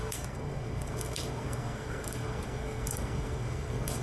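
Plastic label of a Coca-Cola bottle being peeled away along its cut lines: faint crinkling, with a few sharp ticks and snaps as it tears.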